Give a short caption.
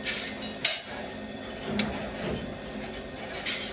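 Light metal clinks and knocks from metal parts being handled, over a steady mechanical hum.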